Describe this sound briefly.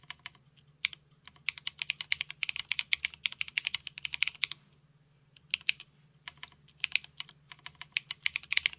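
Steady fast typing on a Cannonkeys Practice65 V2 mechanical keyboard fitted with hand-lubed JWK Splash Bros linear switches: a dense run of short clacks, broken by a few brief pauses.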